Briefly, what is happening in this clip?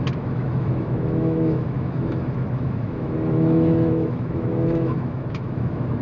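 Car engine running at steady revs while driving.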